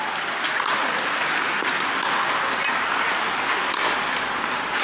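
Tennis balls struck by rackets and bouncing during a doubles rally: a series of sharp pops at uneven intervals.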